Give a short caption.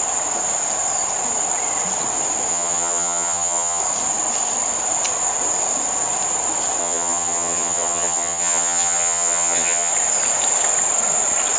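Crickets trilling in a steady, high-pitched chorus.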